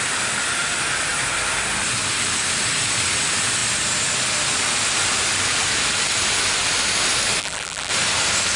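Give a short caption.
Several 00 gauge model trains running around a layout: a steady whirring hiss of small electric motors and wheels rolling on track.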